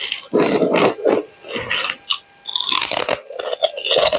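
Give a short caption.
Thin coloured ice discs being bitten and chewed in the mouth: a run of loud, irregular crunches, one after another with short gaps.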